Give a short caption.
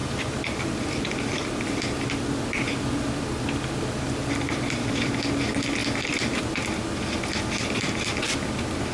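Scattered small clicks and taps of gloved fingers handling the plastic parts of a car's turn signal switch while working grease into its contacts.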